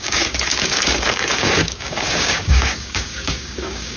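Plastic bag crinkling and rustling as a block of pottery clay is handled in it, with a soft low thud about two-thirds of the way through and two sharp clicks near the end.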